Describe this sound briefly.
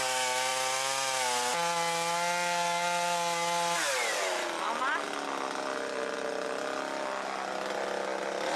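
Two-stroke chainsaw cutting through tree branches.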